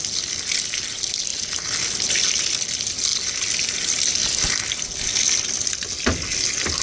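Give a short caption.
2012 LG top-load washer filling: a steady stream of water pours from the inlet into the tub onto the wet load of clothes.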